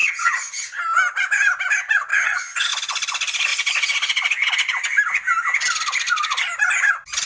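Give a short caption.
Sumatran laughingthrush calling loudly.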